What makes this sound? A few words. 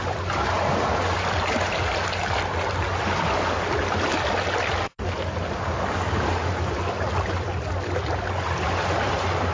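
water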